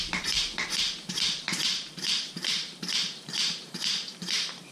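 Hand-held wine vacuum pump being worked to draw the air out of an opened wine bottle: about a dozen quick strokes, two to three a second, each a sharp click with a short hiss of air. The pumping stops near the end.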